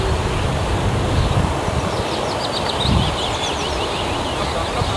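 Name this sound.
birds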